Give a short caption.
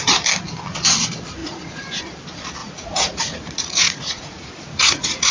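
Scissors snipping through a strip of thin lining fabric, faint, in several runs of quick cuts with short pauses between.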